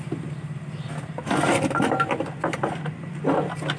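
Handling noise from a TV circuit board being turned over and moved on a wooden workbench: scattered light knocks, clicks and scrapes, the loudest about a second and a half to two seconds in, over a steady low hum.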